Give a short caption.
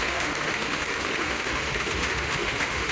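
A large auditorium audience applauding steadily.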